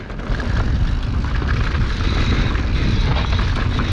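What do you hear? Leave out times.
Mountain bike riding down a rough dirt singletrack, heard from a handlebar-mounted action camera.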